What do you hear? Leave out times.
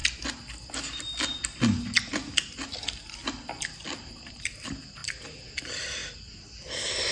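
Close-up chewing and crunching of papaya salad: many small crunches and wet mouth clicks.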